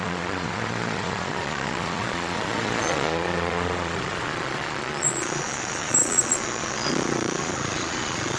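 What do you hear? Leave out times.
City road traffic.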